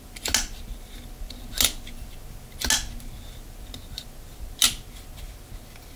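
Kunwu Pulsar folding knife being flicked open and snapped shut: four sharp metallic clicks over about five seconds as the blade locks and closes under its newly fitted, stronger springs.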